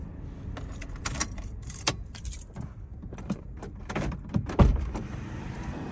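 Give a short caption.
Keys jangling and small clicks and clinks inside a Suzuki car as things are handled at the centre console.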